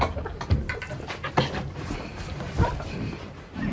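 A man's stifled, breathy whimpers and short gasps of pain, after being struck in the groin by a pool ball.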